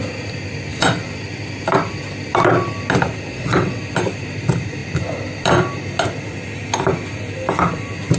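Wooden spoon crushing garlic cloves in a stainless steel bowl: irregular knocks of the spoon against the metal, roughly two a second, some with a short ring from the bowl.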